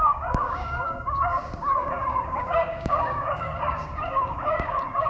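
A pack of beagles baying together while running a rabbit, with many overlapping, rising-and-falling bawls and yelps that keep up without a break.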